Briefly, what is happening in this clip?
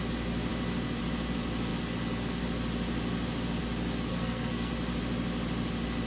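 Steady machine hum with a faint constant high whine and an even hiss, unchanging throughout.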